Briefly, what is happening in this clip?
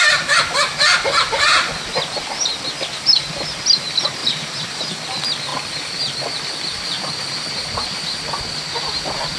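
Chickens clucking and calling.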